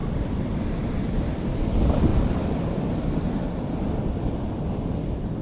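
Sea water washing and slapping around a kayak in foamy, choppy water, with wind buffeting the microphone in a steady low rumble.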